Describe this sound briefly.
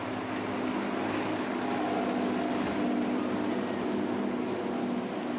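Motor yacht engines running as the boats push through choppy waves, over steady wash, splashing and wind on the microphone.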